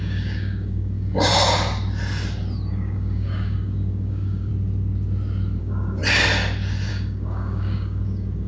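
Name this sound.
breathing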